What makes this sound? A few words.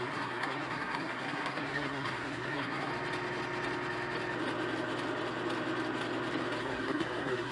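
metal lathe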